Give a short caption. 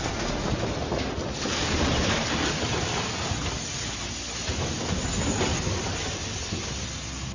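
Rockslide: boulders and loose rock crashing down a slope.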